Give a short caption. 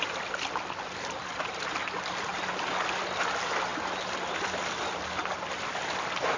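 A cargo ship's bow wave rushing and splashing against the hull, with a steady low engine hum underneath.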